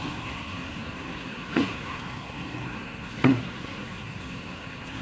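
A spatula stirring and tossing shredded cabbage and macaroni in a hot wok, with a soft steady sizzle and two knocks of the spatula against the pan, about two and three and a half seconds in.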